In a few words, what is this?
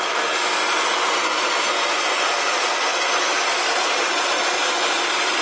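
milling machine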